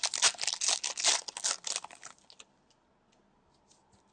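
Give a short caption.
Shiny foil wrapper of a trading-card pack being torn open and crumpled by hand.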